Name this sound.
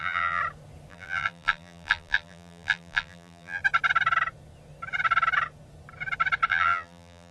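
wild turkey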